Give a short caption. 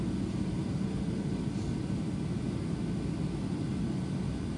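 Steady cabin noise of a Boeing 737-800 in flight, heard from a window seat beside its CFM56-7B turbofan: a low rumble of engine and airflow with a faint steady tone over it.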